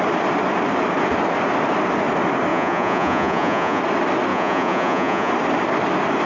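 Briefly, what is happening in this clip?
Steady rushing of a river rapid's whitewater, an even roar of broken water that holds constant throughout.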